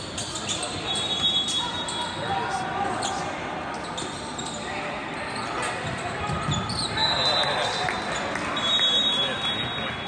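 Volleyball rally in a large sports hall: several sharp ball hits in the second half and short high squeaks from players' shoes on the court, over a steady background of many voices echoing in the hall.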